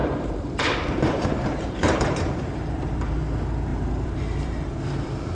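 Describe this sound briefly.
Handling of a speed square and tools on a sheet-steel roofing panel.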